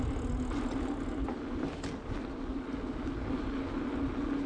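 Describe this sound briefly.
Bicycle rolling over asphalt.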